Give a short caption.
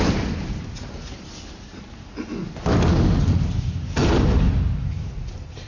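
Judoka thrown onto tatami mats, landing in breakfalls.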